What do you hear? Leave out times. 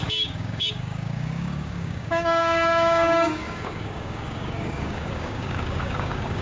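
Heavy vehicle engines running steadily as a Tamil Nadu state transport bus climbs around a tight hairpin bend.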